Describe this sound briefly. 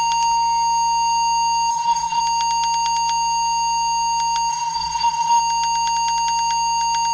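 Steady single test tone from an audio oscillator, used to set the CB transmitter's FM deviation.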